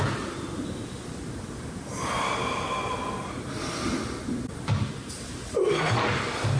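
A person exhaling forcefully through the nose and mouth several times while straining through a Pilates side bend and twist on a reformer's short box. The strongest breaths come about five and a half seconds in. A brief higher tone sounds near the middle.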